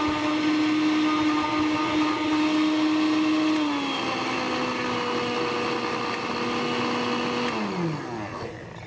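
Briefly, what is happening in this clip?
Small personal blender, Magic Bullet type, blending frozen strawberries and banana.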